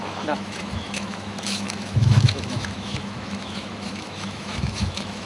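Rustling and handling of a vacuum splint's fabric as it is wrapped around a forearm, over a steady low hum, with one dull low thump about two seconds in.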